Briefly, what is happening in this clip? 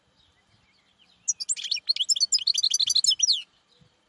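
European goldfinch singing: rapid twittering phrases in three bursts.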